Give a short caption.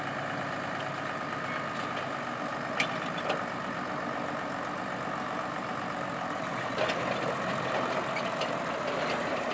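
Case 1070 Agri-King tractor's six-cylinder diesel engine running steadily while its front loader and hay grapple work a stack of small square hay bales.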